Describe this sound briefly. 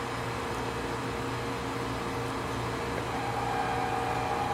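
Steady background hiss and hum of room noise.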